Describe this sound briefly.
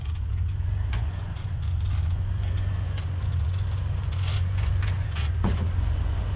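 Off-road Jeep engine and drivetrain running at crawling speed over rocks and logs, with a steady low drone.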